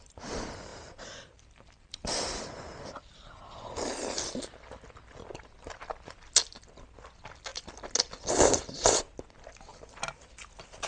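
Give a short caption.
A woman slurping spicy Korean instant noodles off chopsticks in several drawn-out slurps, with wet chewing clicks between them, close to a clip-on microphone.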